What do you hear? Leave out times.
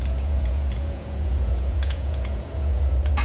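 Metal spoon clinking and scraping against a cut-glass bowl as tamarind pulp is mashed in hot water, in scattered irregular clicks. A loud low rumble rises and dips underneath.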